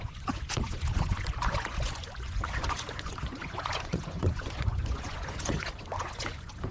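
Kayak paddling on a lake: water splashing and lapping against a plastic kayak hull, with many small irregular splashes and drips from paddle strokes over a low steady rumble.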